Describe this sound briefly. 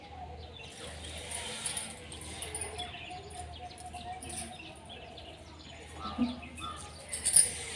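Bangles on the wrists clinking now and then as the arms move, a few sharp short clinks over a faint background hum.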